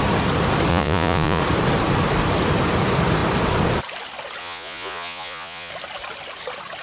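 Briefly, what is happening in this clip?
Small waterfall cascading over rocks into a river: steady rushing, splashing water.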